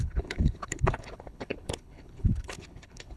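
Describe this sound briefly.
Irregular clicks and small metallic clinks as a disassembled metal encoder housing is handled and worked with a small screwdriver, with a few dull knocks among them.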